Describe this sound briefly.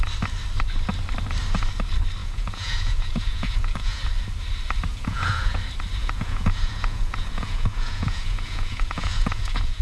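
Mountain bike ridden fast over a rough dirt trail: a constant low rush of wind on the microphone, with frequent irregular rattles and knocks from the bike jolting over ruts and bumps.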